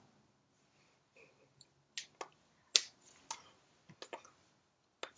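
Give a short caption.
Hands tapping, clapping and brushing against each other and against a shirt while signing in sign language: scattered sharp taps and soft rustles.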